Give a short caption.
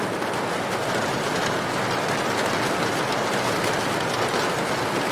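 Steady rain falling on a corrugated tin roof.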